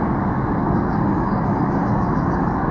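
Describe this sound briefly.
A steady, unbroken low rumbling noise, which the recordist presents as a disorientating low-frequency noise. Small birds chirp now and then over it.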